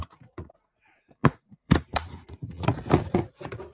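Irregular clicks, taps and knocks from a laptop being handled and moved, sparse at first and busier in the second half.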